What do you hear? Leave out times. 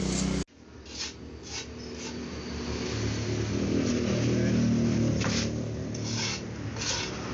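A steel trowel scrapes and taps on wet concrete inside a wooden mould, with short scraping knocks.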